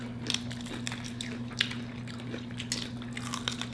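Close-miked chewing and biting of fried chicken, with scattered small crunches and wet mouth clicks. A faint steady hum runs underneath.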